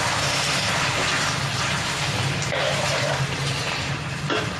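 Sauce in a hot pan of onion and capsicum sizzling steadily as cornflour slurry is stirred in with a wooden spatula, with the spatula knocking lightly on the pan twice.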